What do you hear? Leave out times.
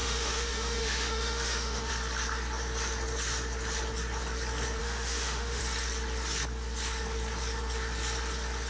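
Boat engine running at a steady drone, with a hiss of water and wind over it.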